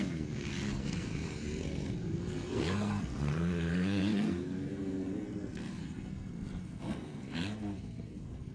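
Dirt bike engines revving in repeated throttle bursts, the pitch climbing and dropping several times as the bikes accelerate and ease off.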